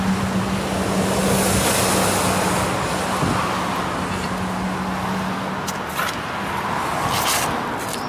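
A steady motor hum over outdoor noise that fades out about six seconds in, with a few light clicks near the end.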